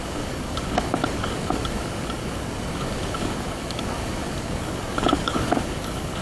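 Mountain bike rolling over a rough dirt track, heard through a handlebar-mounted camera: a steady rushing noise broken by sharp knocks and rattles as the bike jolts. A cluster comes about a second in and another from about five seconds in, the loudest near the end.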